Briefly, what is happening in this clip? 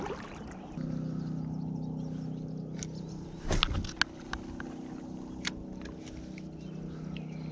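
A steady low engine-like hum runs under most of it, with scattered sharp clicks and knocks as a spinning rod and reel are handled in a plastic kayak.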